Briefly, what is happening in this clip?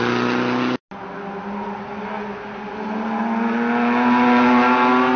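Rally cars accelerating hard past, their engines revving up and shifting through the gears, the pitch climbing and dropping back at each shift. It comes as four short takes with abrupt cuts between them.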